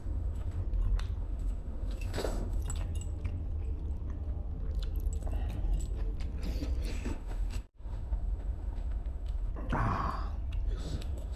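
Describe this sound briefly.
Close-up chewing and wet mouth sounds of a man eating fish masala with his fingers: smacking, squishing of the soft fish and thick gravy, and scattered small clicks, over a steady low hum.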